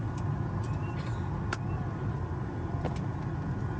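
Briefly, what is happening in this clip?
Steady low rumble of a moving vehicle heard from inside, with scattered clicks and knocks over it.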